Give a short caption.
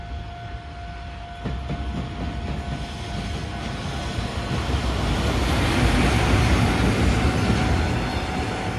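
A train passing close by.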